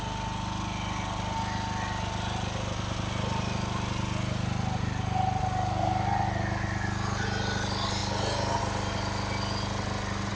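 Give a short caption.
An engine running steadily at idle, a low even hum.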